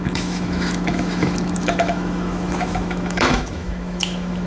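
Light clicks and knocks from handling bread and a bowl while eating, with one sharper knock about three and a half seconds in, over a steady low hum.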